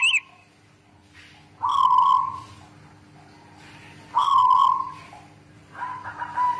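Zebra dove (Javanese perkutut, 'Guling Murio' type) singing: three long, clear coos about two and a half seconds apart, then a quick run of short rolling notes that runs into another coo near the end.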